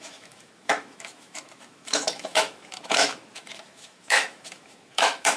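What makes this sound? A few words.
plastic bag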